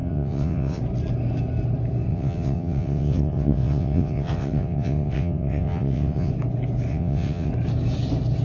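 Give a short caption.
Steady low hum of the room.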